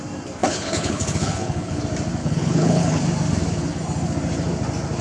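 A motor vehicle's engine running close by, a dense even pulsing that starts suddenly about half a second in, is loudest around two and a half seconds in, then holds steady. A brief high squeak comes at the very start.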